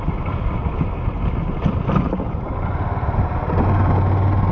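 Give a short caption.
A 2015 Honda CG 150 Fan's single-cylinder engine running under way, with steady wind rush on the microphone and a few sharp knocks; the engine pitch rises and falls slightly a couple of times.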